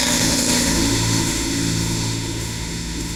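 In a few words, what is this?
engine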